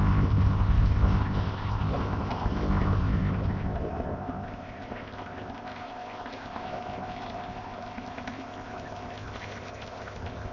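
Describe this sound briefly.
Steady rushing noise of water and wind on the microphone while moving over the water, heaviest at the low end.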